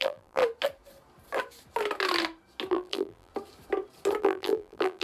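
Flexible corrugated plastic drain pipe being stretched and squashed like an accordion, giving a quick run of crackling clicks and short creaks as its ribs open and close.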